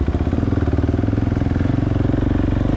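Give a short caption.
Dual-sport motorcycle engine running at a steady pace while riding on a gravel track.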